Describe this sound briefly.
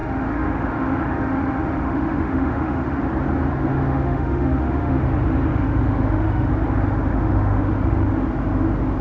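Jet airliner's engines running at takeoff thrust through the takeoff roll: a steady noise with a low hum underneath.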